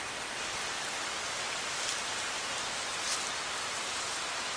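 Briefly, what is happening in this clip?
Steady rustling hiss of leaves in a breeze.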